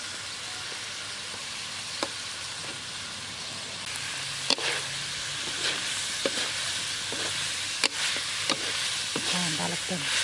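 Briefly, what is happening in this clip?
Bell peppers, carrots and chicken gizzards sizzling in a wok as a metal spatula scrapes and clicks against the pan.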